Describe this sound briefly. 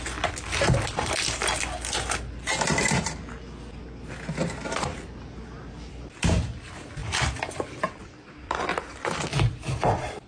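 Dungeness crab shells being cracked apart and the pieces knocked into a stainless steel pot: an irregular run of sharp cracks, clicks and knocks.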